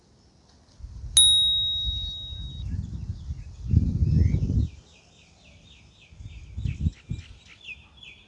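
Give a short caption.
Birds chirping and trilling in bursts.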